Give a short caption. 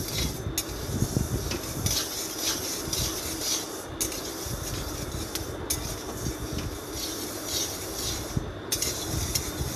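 Moong dal roasting in a steel pan, stirred with a metal spatula: the spatula scraping the pan and the dry lentils rustling, with a few brief breaks between strokes.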